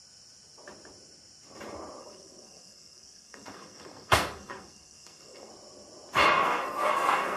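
A corrugated iron roofing sheet being handled on a roof. There is a sharp metallic clang just past halfway, then, near the end, a louder, longer scrape as the sheet slides over the corrugated roof.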